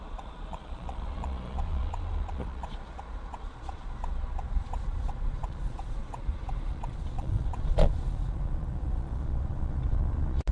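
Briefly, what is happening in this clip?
Car's turn-signal indicator ticking steadily as the car signals and makes a left turn, over low engine and road rumble.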